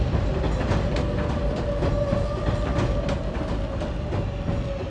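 Kawasaki R188 subway train rolling into the station, with a steady whine and the rumble and irregular clicking of its wheels over the rail joints. A higher tone joins briefly near the middle.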